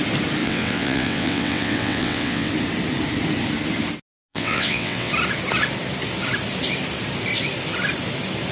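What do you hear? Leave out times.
Birds chirping.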